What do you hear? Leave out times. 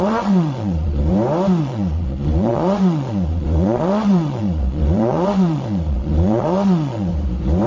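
Suzuki GSR 750's inline-four engine through an SC-Project full exhaust with the catalytic converter removed. It idles steadily.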